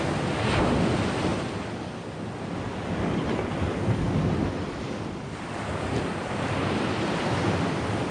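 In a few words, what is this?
sea waves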